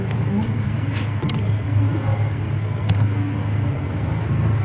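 Computer mouse buttons clicking twice, sharply, about a second and a half apart, over a steady low electrical hum.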